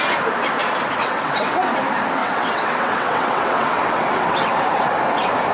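Busy pedestrian street ambience: a steady murmur of people walking and talking, with a few short high chirps and one sharp click a little under two seconds in.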